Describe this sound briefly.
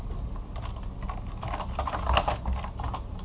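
Typing on a computer keyboard.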